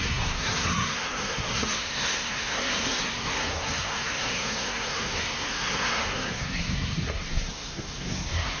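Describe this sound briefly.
High-pressure fire nozzle spraying a water jet with a steady hiss, the spray striking burning rubbish amid thick smoke, with a low uneven rumble underneath.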